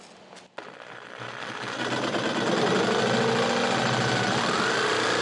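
Electric jigsaw with a new blade starting up about half a second in and cutting through a sheet of pressure-treated plywood, growing louder over the next second or two, then running steadily, its pitch rising a little near the end.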